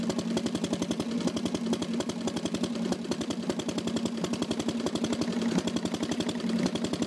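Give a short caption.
1901 Triumph Prototype motorcycle engine running steadily on its stand, a fast, even stream of firing beats, while its tank-top control levers are set for the best running.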